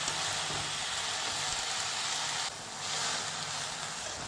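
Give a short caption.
Fresh leafy greens frying in hot oil in a metal wok: a loud sizzle sets in as they go into the pan and slowly dies down as they wilt.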